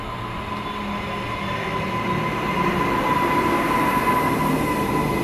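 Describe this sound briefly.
Queensland Rail NGR electric multiple-unit train pulling in alongside the platform.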